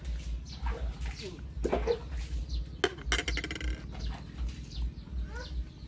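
Birds chirping in the surroundings, short falling calls scattered through, with a rapid trill about two and a half seconds in, over a low irregular rumble.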